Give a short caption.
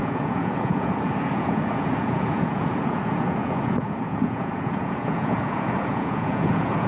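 Car driving slowly: steady road and engine noise with some wind on the microphone, broken by a few brief knocks and bumps.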